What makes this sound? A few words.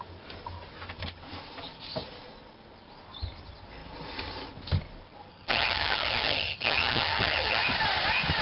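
power tool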